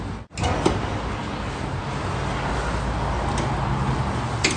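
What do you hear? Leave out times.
Steady street traffic noise.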